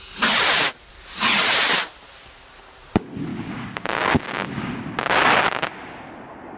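Small fireworks rockets launching one after another: three loud hisses of about half a second each, with two sharp bangs in between as rockets burst.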